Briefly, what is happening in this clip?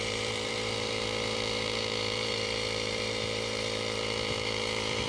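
12-volt portable tyre inflator's compressor running steadily, pumping up a car tyre with the pressure at about 2 bar.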